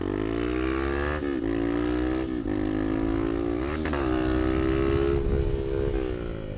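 Honda Bros 150 single-cylinder four-stroke motorcycle engine accelerating hard, its revs climbing and dropping back three times as it shifts up through the gears, then holding steady before easing off near the end.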